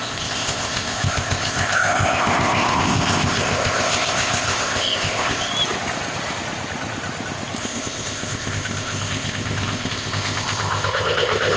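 Single-cylinder diesel engines of two-wheel hand tractors (koyun) chugging steadily as they pull loaded trailers through floodwater on the road. One grows louder around 11–13 s as it comes up close.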